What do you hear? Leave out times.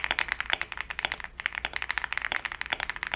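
Fast typing on a Leobog Hi8 keyboard with factory-lubed Leobog Greywood V4 linear switches, a polycarbonate plate and PBT Cherry-profile keycaps, a dense run of keystrokes. A few light clicks come first, before the typing begins.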